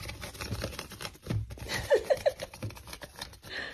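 Kittens scrambling and wrestling on a quilted pad, their paws and claws making a quick run of light scratches, pats and rustles. Three short squeaky sounds come about halfway through.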